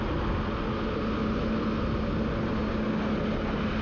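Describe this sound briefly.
Motorcycle cruising at a steady speed: an even engine drone under loud wind rush on the microphone.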